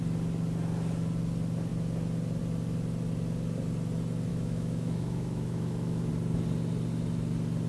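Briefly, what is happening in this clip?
Home oxygen concentrator running continuously, a steady low mechanical hum.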